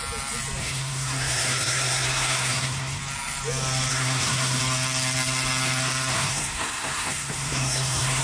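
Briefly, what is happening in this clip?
Handheld oscillating multi-tool running against a white building block, giving a steady electric buzz.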